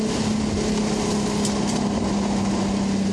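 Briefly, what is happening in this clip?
Nissan 350Z's 3.5-litre V6 heard from inside the cabin at track speed. The engine note climbs and falls repeatedly as the car accelerates and changes gear.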